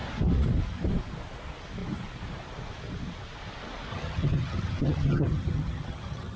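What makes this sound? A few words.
wind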